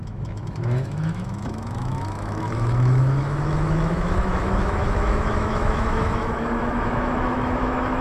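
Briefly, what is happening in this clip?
Ebike's electric motor whining under road and wind noise, its pitch rising and falling with speed.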